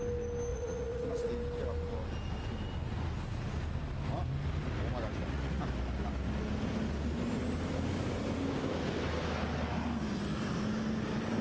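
Busy city street traffic with a large bus's engine running close by as it passes, its low engine sound swelling in the second half with a faint high whine rising and falling. A steady tone sounds for a couple of seconds near the start.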